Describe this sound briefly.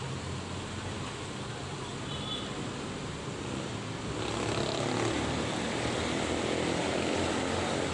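Mercedes-Benz OH 1626 coach's diesel engine running steadily as the bus moves slowly across a gravel terminal yard.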